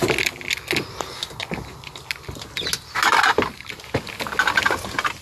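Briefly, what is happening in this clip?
Irregular clattering, knocks and rustles from someone moving about among the seats inside a minibus's passenger compartment.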